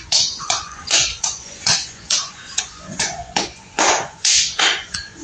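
Small child clapping hands: a run of about fifteen sharp claps at uneven spacing, some louder than others.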